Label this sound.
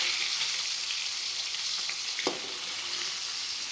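frying fish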